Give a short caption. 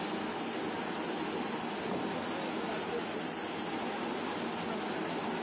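Spray polyurethane foam gun spraying foam into wall cavities: a loud, steady rushing hiss, with a few faint clicks.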